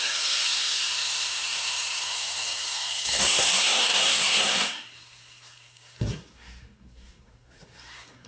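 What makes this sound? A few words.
angle grinder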